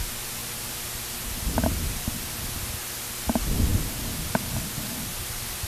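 Steady hiss of an open broadcast microphone, with a few faint muffled rumbles and knocks about two and four seconds in.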